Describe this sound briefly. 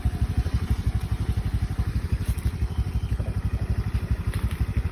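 Honda automatic scooter's small single-cylinder engine idling: a steady, rapid low putter.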